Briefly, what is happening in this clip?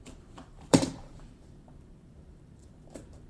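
Handling of a trading-card hobby box: scattered light taps, scrapes and rustles as the box and its lid are moved.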